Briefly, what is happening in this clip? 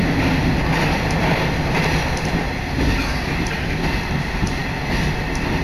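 Diesel railcar running at speed, heard from inside the car: a steady engine drone and wheel rumble.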